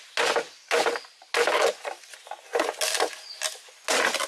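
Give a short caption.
Machete chopping green bamboo poles: many sharp wooden knocks in uneven clusters, with short pauses between runs of blows.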